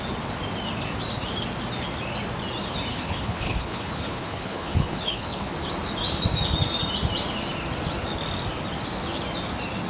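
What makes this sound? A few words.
songbird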